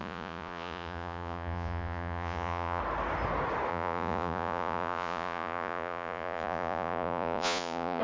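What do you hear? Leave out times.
Airbus A220-300's Pratt & Whitney PW1500G geared turbofans rushing as the airliner rolls out along the runway after landing.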